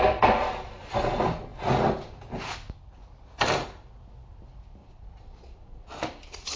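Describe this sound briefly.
Heavy rusty steel beam being slid and scraped across a steel welding table.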